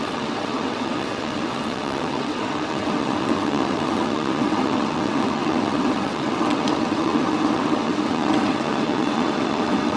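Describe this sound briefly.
Metal lathe running steadily while a threading insert takes a final pass cutting a 6 mm thread on a stud.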